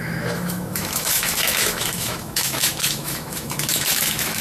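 Irregular crinkling and crackling of a chocolate bar wrapper being handled.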